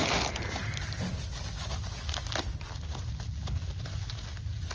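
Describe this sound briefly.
Plastic and paper packaging being pulled apart and crumpled by hand while unwrapping a part.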